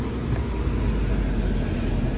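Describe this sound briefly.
A parked car's engine idling.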